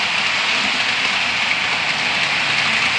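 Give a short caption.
HO scale model freight train rolling along the layout track: a steady rushing hiss of small metal wheels on the rails and the locomotive's little motor.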